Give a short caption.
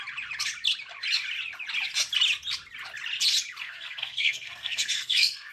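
A flock of budgerigars chattering and chirping continuously, many voices overlapping.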